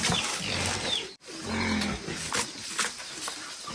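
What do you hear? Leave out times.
Hands scooping and squeezing wet, fibrous pulp in a plastic bucket and on a plastic sheet: irregular sharp clicks and crackles, with low rumbling patches between them.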